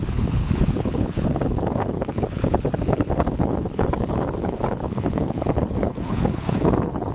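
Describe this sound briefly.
Wind buffeting the microphone of a handheld camera: a loud, uneven rumble that keeps surging and dropping.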